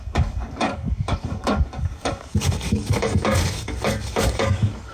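Fresh green leaves and stems rustling and crackling as a hand packs them down into a metal tin, a run of quick snaps and crackles that grows denser in the second half.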